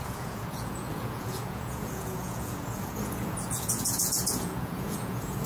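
Hummingbirds calling with high, squeaky chips, with a quick burst of rapid high chatter about three and a half seconds in as they chase around a feeder, over a steady low background rumble.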